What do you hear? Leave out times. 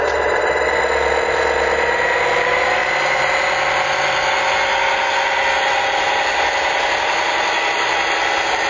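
The 90 W brushless electric motor and gear train of a scale RC model tractor whining as it drives.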